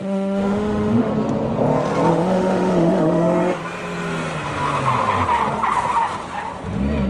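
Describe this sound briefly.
Historic rally cars, among them a Ford Escort Mk2 and an Opel Kadett, revving hard through the gears as they pass at racing speed one after another. The engine note climbs and drops repeatedly with the gear changes, and there are short breaks where one car's run gives way to the next.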